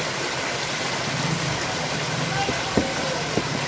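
Feet wading through shallow floodwater, with a steady rushing hiss of water and a low engine hum underneath; a few sharper splashes come near the end.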